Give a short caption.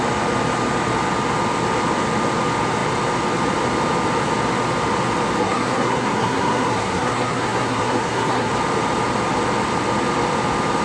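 Steady fan-like hiss with a constant high whine running under the work, from a fan on the repair bench.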